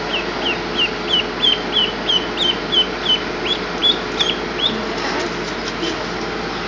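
Duckling giving repeated high, short peeps, about three a second, stopping about four and a half seconds in: the distress peeping of a frightened duckling held in the hand.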